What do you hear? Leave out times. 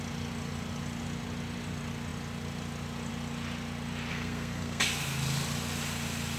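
Pressure washer running with a steady hum.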